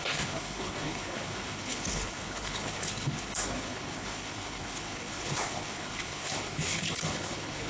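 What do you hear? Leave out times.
Small scattered clicks and taps of plastic phone parts being handled as the upper plastic cover of a Samsung Galaxy S8+, with its flat charging coil, is unclipped and lifted off the midframe. About a dozen sharp ticks come at irregular intervals.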